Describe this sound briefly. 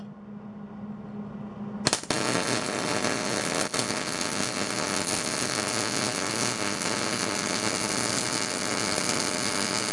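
MIG welding arc crackling steadily as weld is built up on the broken teeth of a steel gear.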